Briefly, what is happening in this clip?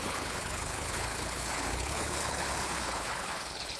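Small tracked rice combine harvester's engine running steadily.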